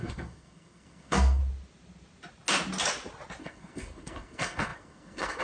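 Scattered knocks and clicks of handling: a dull thump about a second in, a sharp click near two and a half seconds in, and a few lighter taps near the end, over a faint steady background.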